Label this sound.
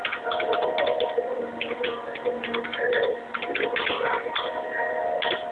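clicks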